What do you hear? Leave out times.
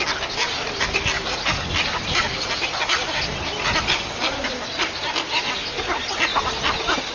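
A breeding colony of cattle egrets calling, a constant chatter of many short, overlapping calls.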